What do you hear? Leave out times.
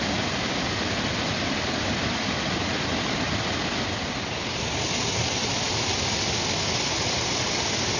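Birds chirping in quick runs of short, high notes.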